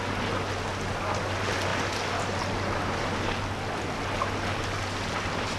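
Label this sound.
wind and water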